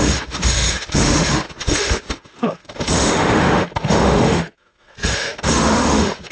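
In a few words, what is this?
jackhammer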